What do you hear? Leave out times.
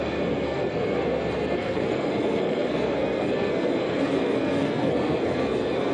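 Steady rushing wind and tyre noise from a bicycle ridden at speed on the road, picked up by the rider's camera.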